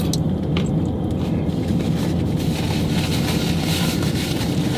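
Steady low hum in a car cabin, with a few faint clicks and rustles of food wrappers being handled in the first second.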